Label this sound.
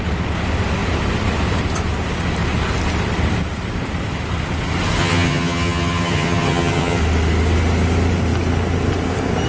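traffic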